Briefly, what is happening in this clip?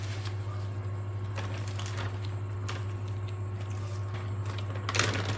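Hard clear-plastic clay case clicking and crackling as it is handled and opened.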